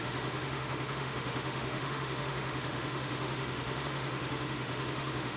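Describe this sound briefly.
Suzuki GS1000 air-cooled inline-four motorcycle engine idling steadily on freshly rebuilt carburetors that are still being tuned.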